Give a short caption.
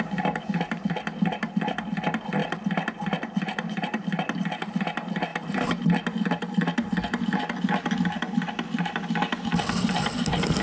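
Low-temperature Stirling engine running, its flywheel crank and linkage making a steady, fast mechanical ticking.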